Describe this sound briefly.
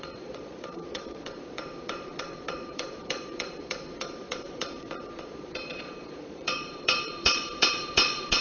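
Hand-hammer blows on a red-hot knife blade on an anvil, each strike leaving a ringing tone.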